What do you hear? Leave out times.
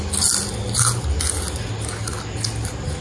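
Crunching bites and chewing of a crispy cracker (krupuk).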